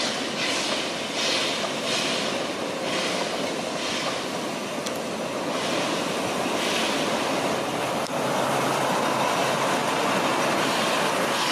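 Double-headed narrow-gauge steam train approaching, its locomotives chuffing in regular exhaust beats about one every three-quarters of a second, the sound growing louder in the second half as the train draws nearer. One sharp click about seven and a half seconds in.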